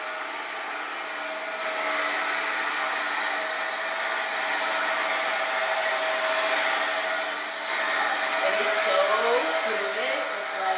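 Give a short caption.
Hoover Air cordless upright vacuum running over a hardwood floor with its soft-bristle brush roll switched on.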